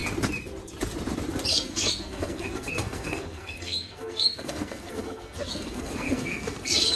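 Domestic pigeons flapping their wings in repeated, irregular flurries as they jostle and take off around a grain feeder.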